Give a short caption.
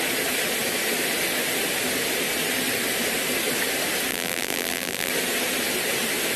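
Mountain stream cascading over rocks in small falls: a steady rush of water with no change throughout.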